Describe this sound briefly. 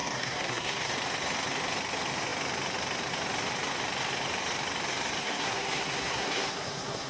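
Steady, unbroken industrial noise in a blast furnace cast house during tapping, from the furnace's machinery, air and fume handling and the tap itself. There are no separate knocks or bangs.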